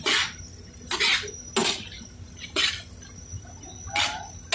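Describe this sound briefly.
A ladle stirring boiled macaroni in hot water in a large aluminium pot.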